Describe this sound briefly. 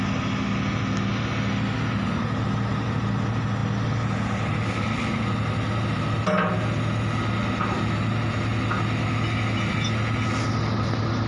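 Heavy diesel engine idling steadily, with a few short knocks.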